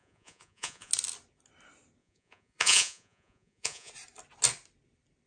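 Small metal parts of a disassembled folding knife clicking and clinking as they are handled and set down: about six short, separate clinks spread over several seconds.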